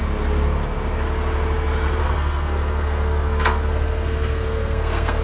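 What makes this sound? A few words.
engine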